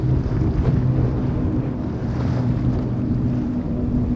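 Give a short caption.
Outboard engines of a center-console boat running at high speed, a steady drone, over the rush of water and spray from the hull, with wind buffeting the microphone.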